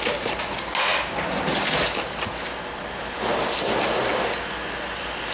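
Kitchen utensil knocking sharply on a wooden cutting board twice, about a second apart, then about a second of scraping.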